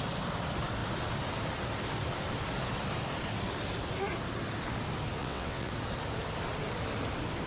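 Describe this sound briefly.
Fast-flowing mountain stream water rushing over rocks close by, a steady loud rush.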